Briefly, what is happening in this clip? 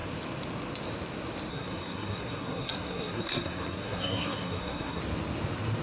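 Steady quiet outdoor background with a few light clinks from small steel cooking utensils and bowls.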